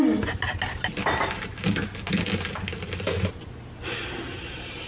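An irregular run of sharp clicks and light knocks from things being handled in a kitchen, then a soft hiss lasting about a second, starting about four seconds in.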